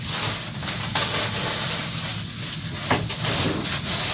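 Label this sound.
plastic wrap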